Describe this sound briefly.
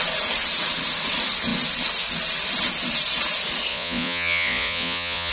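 Boneless chicken pieces sizzling in oil in a non-stick wok, with soy sauce just added, as a steady hiss. They are stirred with a silicone spatula.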